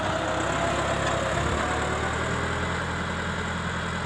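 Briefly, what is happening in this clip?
Farm tractor's diesel engine running under load as it pulls a three-disc plough through dry soil.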